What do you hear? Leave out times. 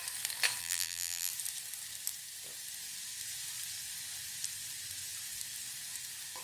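Food frying in hot oil in a pot: a steady sizzle with scattered clicks and knocks of a utensil stirring against the pot.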